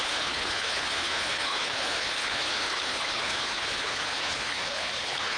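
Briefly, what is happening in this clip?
Steady rush of moving floodwater, with a few faint clicks.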